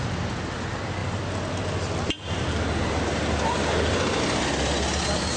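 City street ambience: steady road traffic with vehicle engines running and indistinct voices of passers-by. The sound drops out abruptly for a moment about two seconds in.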